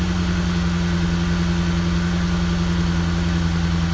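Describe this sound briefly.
Exhaust of a 1972 Mercedes-Benz 350SL's V8 idling steadily at the tailpipes, shortly after a cold start.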